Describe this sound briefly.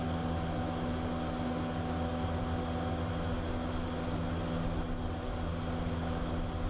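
1957 Schlieren single-speed traction elevator travelling in its shaft, heard from inside the cab: a steady, loud machine hum with several held tones over a low rumble.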